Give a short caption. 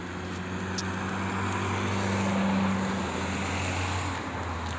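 Road traffic: a motor vehicle drives past.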